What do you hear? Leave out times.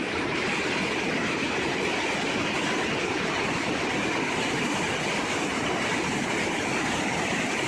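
Water pouring out of an open dam flood gate and churning into the river below, a steady rushing noise.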